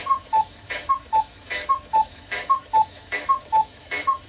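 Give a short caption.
Mechanical cuckoo clock ticking steadily.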